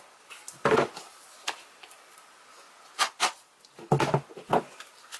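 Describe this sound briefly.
Makeup palettes being handled and set down on a countertop: scattered light clacks and taps.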